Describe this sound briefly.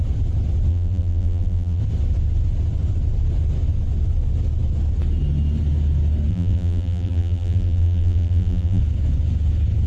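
Steady low rumble of a moving sleeper bus heard from inside the cabin: engine and road noise.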